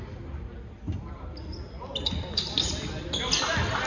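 Basketball bouncing on a hardwood gym floor, a few thumps about a second apart, with short high squeaks of sneakers on the court, in an echoing gym.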